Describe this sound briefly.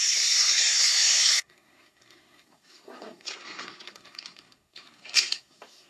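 A steam locomotive letting off steam.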